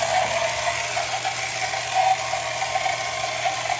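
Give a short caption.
Battery-powered Motorific outboard motor of a 1968 Ideal Boaterific Avenger toy boat running steadily: a small electric motor and its gears giving a continuous buzzing rattle.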